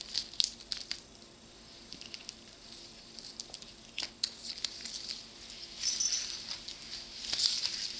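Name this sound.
cat fur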